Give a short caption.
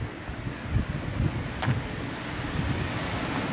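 A small car passing on a narrow street.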